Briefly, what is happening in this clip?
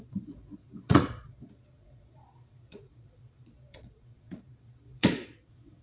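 Pliers clicking and tapping on a copper wire and a receptacle's screw terminal as a wire loop is bent and hooked around the screw: scattered light clicks.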